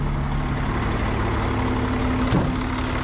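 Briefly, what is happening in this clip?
2003 Western Star quad-axle dump truck's Mercedes-Benz diesel engine idling steadily, heard from inside the cab.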